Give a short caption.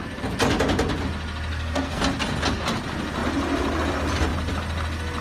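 Autocar ACX garbage truck's natural-gas engine idling while its McNeilus ZR automated side-loader arm hydraulically lifts a trash cart, empties it into the hopper and lowers it back to the curb. Metal clanks and thumps from the arm and cart stand out over the engine.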